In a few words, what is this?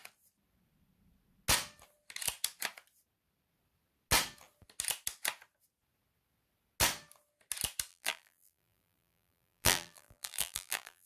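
air rifle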